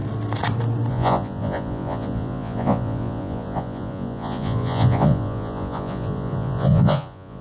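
Scissors cutting through card stock and double-sided adhesive tape to trim the excess: a series of faint, short snips. A louder thump comes near the end.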